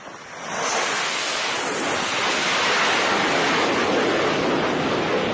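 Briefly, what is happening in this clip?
Fighter jet's engines at high power as it climbs away just after a catapult launch.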